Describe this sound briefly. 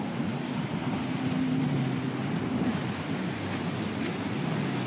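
Several jet skis running out on the water, their engines rising and falling in pitch and overlapping as the riders throttle up and back while circling, over the steady wash of surf.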